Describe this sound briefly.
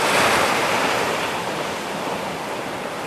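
Small waves breaking and washing up onto a sandy beach.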